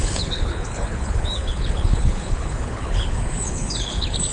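Outdoor wind noise rumbling on the microphone, with small birds chirping now and then and a quick trill about three seconds in.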